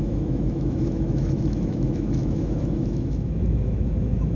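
Steady low rumble of a Boeing 737-800 in cruise flight as heard inside the cabin at a window seat: its CFM56-7B engines and the airflow over the fuselage. The tone shifts slightly about three and a half seconds in.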